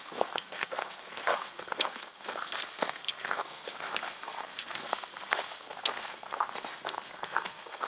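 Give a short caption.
Hikers' footsteps crunching on a dirt and gravel trail, a steady run of irregular short steps and taps.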